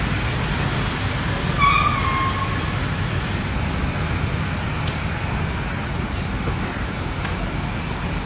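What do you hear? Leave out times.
Steady outdoor background noise with a low rumble and faint distant voices.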